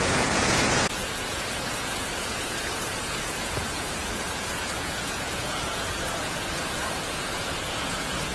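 Floodwater torrent rushing loudly, cut off suddenly about a second in, then a quieter steady hiss of rain and floodwater flowing across a street.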